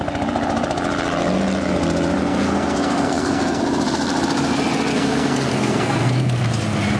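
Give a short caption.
Lada VFTS rally car's four-cylinder engine revving hard, its pitch climbing and dropping with each gear change and lift as the car slides past. There are two sudden cuts to a new pass.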